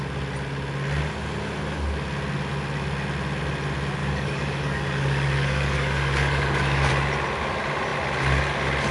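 Mahindra 475 DI tractor's diesel engine running under load as it pulls a trailer full of mud, a steady low drone that grows a little louder about five seconds in, with the backhoe loader's diesel running nearby.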